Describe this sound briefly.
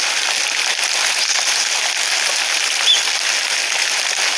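Rain falling on fallen leaves: a steady patter of many small drops.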